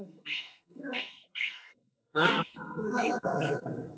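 Dry-erase marker squeaking on a whiteboard in a few short strokes while characters are written, followed about halfway through by a man's loud spoken "haan?".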